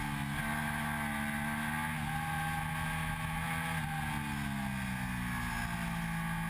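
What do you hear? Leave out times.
2006 Triumph Daytona 675's three-cylinder engine under hard acceleration on track.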